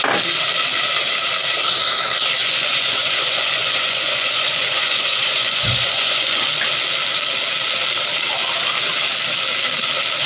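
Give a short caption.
Sliced tomatoes, onion and garlic sizzling in hot oil in a metal pot.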